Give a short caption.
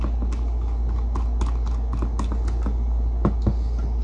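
Small scattered clicks and ticks of a screwdriver turning screws into the plastic housing of a Cobra Dynamike Plus CB microphone, over a steady low hum.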